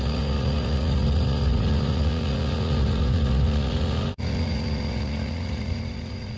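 Small engine of a motorised pesticide sprayer running steadily, with a split-second break about four seconds in.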